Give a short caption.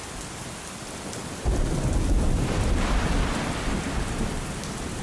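Steady rain with rolls of thunder.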